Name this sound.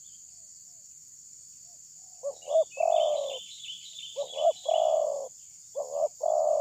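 dove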